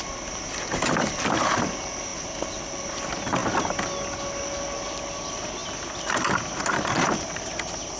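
Approaching electric multiple-unit commuter trains, their wheels clattering in three short groups of clicks over the rail, over a faint steady background with a thin high tone.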